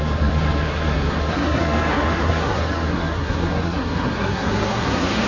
R. Dr. Almeida Lima - Brás, São Paulo - SP, 03164-000, Brasil - captação de campo aps